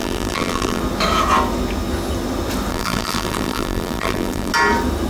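A spoon stirring ramen noodles in a stainless steel saucepan, clinking against the pot a handful of times at irregular moments. The loudest clink comes about four and a half seconds in and rings briefly.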